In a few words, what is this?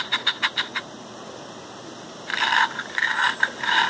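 toy robot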